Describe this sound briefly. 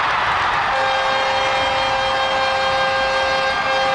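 Arena crowd cheering a goal.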